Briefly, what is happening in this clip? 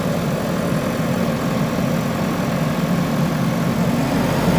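JCB 3DX backhoe loader's diesel engine idling steadily.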